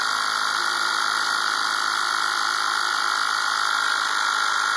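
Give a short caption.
Air compressor running steadily, a loud even rush with a steady whine, feeding air pressure to a pneumatic piston lift.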